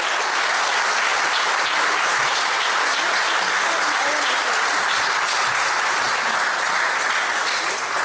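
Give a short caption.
Audience applauding steadily.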